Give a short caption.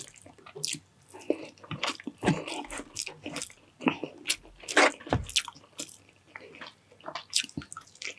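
A person chewing and biting food close to the microphone, with many short crunchy bites.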